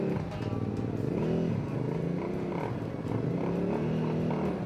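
Several motorcycle engines revving up and down in pitch again and again, the throttle blipped and eased as the riders hold the bikes to a crawl in a slow race.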